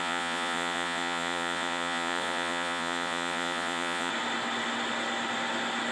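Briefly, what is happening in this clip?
Metal lathe running, turning down a steel shaft: a steady machine sound with a low hum.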